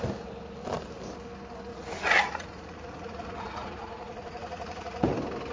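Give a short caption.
A truck engine idling steadily, with the knocks and scrapes of big cardboard boxes being handled on a sack truck.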